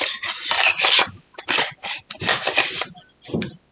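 Irregular scratching and rustling: a string of short rubbing sounds of uneven length.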